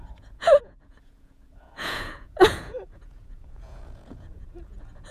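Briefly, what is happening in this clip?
Person laughing hard and breathlessly.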